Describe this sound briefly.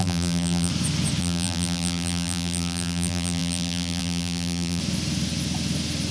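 Four-wheel-drive farm tractor's engine running steadily under load, growing gradually fainter as it drives away.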